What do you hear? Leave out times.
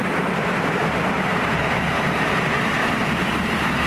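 NJ Transit commuter train of bilevel coaches passing close at speed.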